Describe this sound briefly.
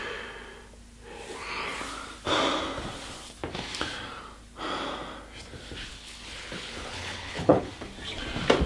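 A man breathing hard in ragged, distressed gasps, the breaths coming quicker and louder.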